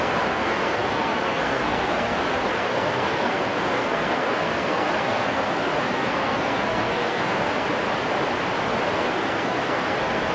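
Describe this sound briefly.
River rapids rushing over rocks.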